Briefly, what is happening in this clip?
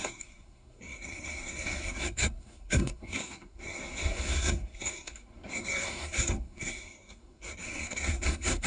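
Steel chisel blade being sharpened, rubbed back and forth against an abrasive in bouts of rapid scraping strokes with short pauses between them.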